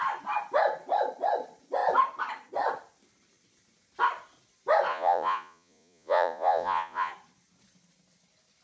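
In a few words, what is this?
dog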